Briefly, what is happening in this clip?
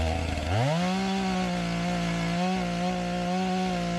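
Gasoline chainsaw cutting off the top of a wooden post.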